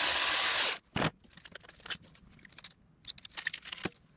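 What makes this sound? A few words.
ratchet wrench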